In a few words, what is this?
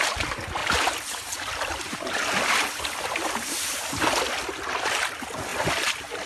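grass rustling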